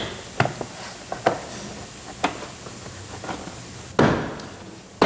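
Plastic interior trim panel clips snapping into place as the panels are pressed in by hand: about six sharp clicks, spaced unevenly, the two loudest near the end.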